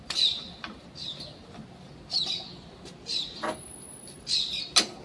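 Manual coil-spring compressor being worked on a front suspension strut: sharp metal clicks, with a short high squeak that falls in pitch about once a second.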